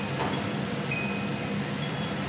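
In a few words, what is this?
kitchen chimney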